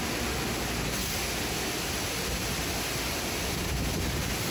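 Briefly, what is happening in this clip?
Automatic car wash tunnel running: a steady rush of spraying water and spinning cloth brushes.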